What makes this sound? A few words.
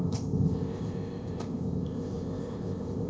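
watercress stems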